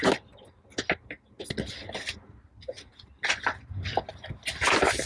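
Paper pattern piece and fabric being handled on a cutting mat: scattered rustles and light taps, with a longer, louder rustle about four and a half seconds in.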